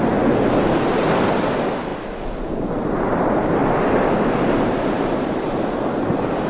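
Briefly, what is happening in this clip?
Sea waves breaking and washing up a sandy beach.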